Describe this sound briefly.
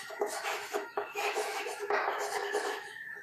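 Chalk writing on a chalkboard: faint, irregular scratching and tapping strokes as a word is written.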